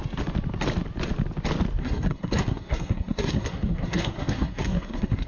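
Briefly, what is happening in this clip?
Mountain bike rattling and clattering over a rough, stony trail: a dense run of rapid irregular knocks from the frame, chain and camera mount.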